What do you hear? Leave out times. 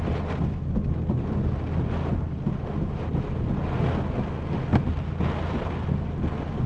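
Heavy rain and tornado winds buffeting a stopped car, heard from inside the cabin, over the steady low hum of the car's idling engine.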